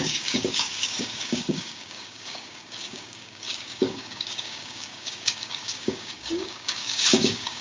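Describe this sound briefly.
Thin plastic bag crinkling and rustling in short irregular bursts as it is knotted tightly around a glass bowl.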